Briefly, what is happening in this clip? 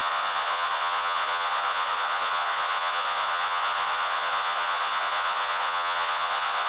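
P-SB7 spirit box sweeping through radio stations, heard through an external speaker.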